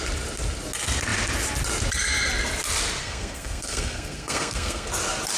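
Badminton rally: rackets strike the shuttlecock with sharp cracks about once a second, and court shoes squeak on the sports floor mat around the middle.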